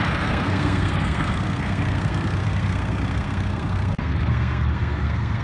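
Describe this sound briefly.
Steady road-traffic noise from running vehicles, with a low engine hum underneath.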